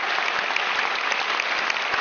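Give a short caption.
A large audience applauding: dense, steady clapping that holds at an even level throughout.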